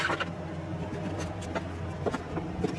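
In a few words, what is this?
room hum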